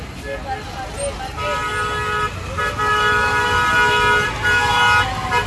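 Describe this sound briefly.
Motor vehicle horns honking in busy street traffic.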